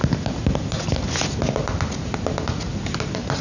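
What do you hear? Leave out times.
Fingernails tapping and scratching on a cardboard tampon box.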